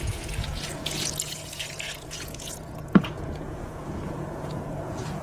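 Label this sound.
water pouring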